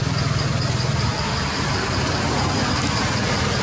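Low, steady engine rumble like a motor vehicle running, easing off a little over a second in, with a faint high ticking repeating about three to four times a second.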